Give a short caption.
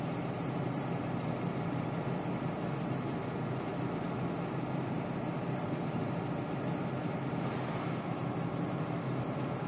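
Steady engine drone and tyre-on-asphalt road noise heard from inside a moving vehicle on a highway.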